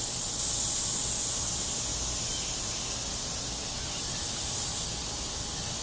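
Steady high-pitched drone of an outdoor insect chorus, keeping on without a break.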